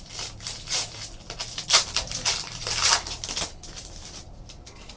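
Foil wrapper of a Panini Titanium hockey card pack being torn open and crinkled by hand: a run of crackling rustles for about four seconds, then quieter.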